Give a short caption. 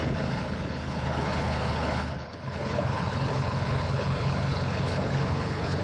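Gas-engined golf cart driving along, its small engine running steadily with a low hum.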